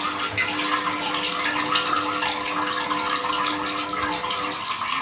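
A cat urinating into a toilet bowl: a faint, steady trickle of liquid into the water.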